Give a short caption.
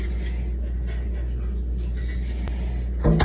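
Glass bottle handled at a stainless steel sink: three short knocks and clinks.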